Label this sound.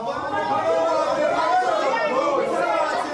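voices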